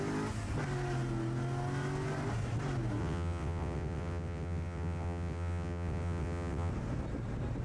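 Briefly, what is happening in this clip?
C6 Corvette Z06's 7.0-litre LS7 V8 through long-tube headers, a catless X-pipe and stock NPP mufflers, heard from inside the cabin. It cruises with a steady low drone.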